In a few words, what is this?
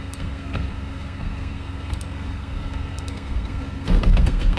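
keyboard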